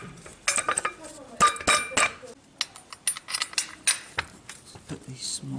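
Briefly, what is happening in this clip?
Steel parts of a homemade pipe roller clinking and knocking as they are handled and fitted by hand: pillow-block bearings, discs and chain on square steel shafts.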